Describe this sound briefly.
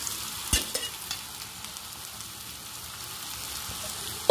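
Steady sizzle of frying in a hot cast-iron wok as boiled potato pieces are tipped in and stirred with a steel spatula.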